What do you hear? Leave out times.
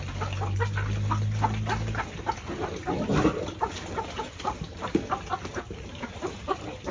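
Pigs feeding at a trough: a dense run of wet chewing and slurping smacks, with an occasional grunt.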